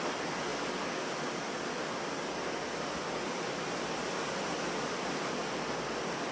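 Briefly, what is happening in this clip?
Ocean surf breaking on a beach: a steady, even wash of waves with no single wave standing out.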